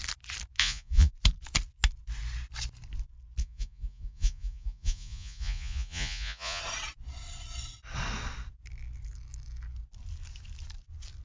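Close-up food-preparation sounds on a wooden cutting board while making a sushi roll. A quick run of sharp knife taps and cuts fills the first few seconds, then a few longer scraping, tearing rustles follow as the ingredients are handled.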